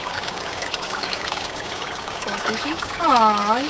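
Water from a garden pond's waterfall spillway pouring steadily onto the pond surface with a constant splashing trickle. Near the end a person's drawn-out vocal exclamation rises over it.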